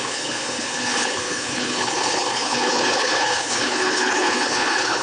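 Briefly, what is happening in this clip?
Backpack electrostatic sprayer's blower motor running steadily with a whining hum as it blows out a fine spray mist.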